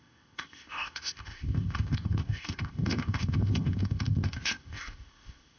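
Socket ratchet clicking in quick, uneven runs as it is worked back and forth to loosen the 12 mm bolt of a belt tensioner. A low rumbling of handling noise runs under it through the middle.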